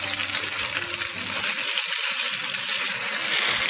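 Sliced onions and tomatoes sizzling with tofu in a hot square nonstick frying pan while a spatula stirs them: a steady frying hiss.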